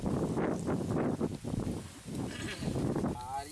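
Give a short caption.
People talking, the words not made out.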